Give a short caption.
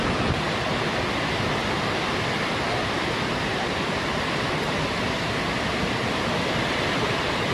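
Large waterfall pouring off a sea cliff into the sea, a steady unbroken rush of falling water and spray.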